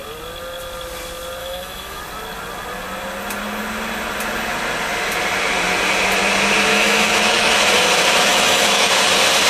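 Dometic RTX 2000 rooftop air conditioner starting up: its blower fans spin up with a whir that rises steadily in pitch and loudness, the compressor not yet running.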